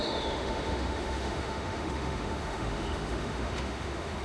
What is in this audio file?
Sound effects > Vehicles
alarm in the abandoned city
An explorer walks through an abandoned city while an alarm or signal sounds out of an empty building. The explorer stops and listens to the alarm. After the alarm stops, a bird chirps cautiously over the rising wind. Recorded with an iPhone and enhanced with BandLab. Originally a recording of a garbage truck backing up and then driving away.